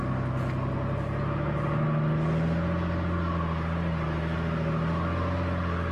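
Off-road 4x4 truck's engine running at low revs as it crawls through a deep rut, its pitch dipping at the start and climbing again about one and a half seconds in.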